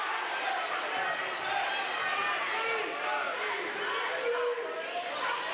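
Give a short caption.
Basketball dribbled on a hardwood gym floor, repeated thumps, over a steady din of many spectators' voices echoing in a large gymnasium.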